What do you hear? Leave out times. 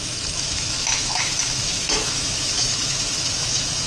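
Filet mignon steaks frying in butter and bacon fat in a pan, a steady sizzle.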